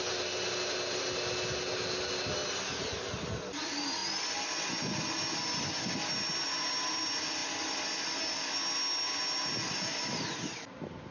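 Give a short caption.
Electric milling spindle on a lathe, spinning a four-flute end mill that cuts flutes into a steel shaft.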